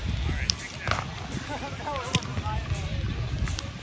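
Beach volleyball in play: a few sharp smacks of hands on the ball, the loudest about two and a half seconds in, over a steady rumble of wind on the microphone and distant voices.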